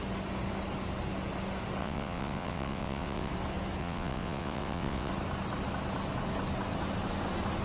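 A vehicle engine idling with a constant low hum under a dense, even noise of heavy rain and running floodwater.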